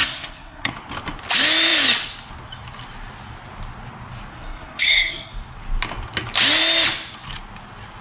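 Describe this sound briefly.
Power drill run in short bursts, its motor winding up and down each time, backing out bolts to remove the clutch of a Yamaha YZ250F four-stroke engine.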